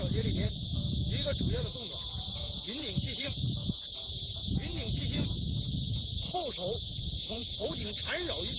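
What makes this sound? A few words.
speech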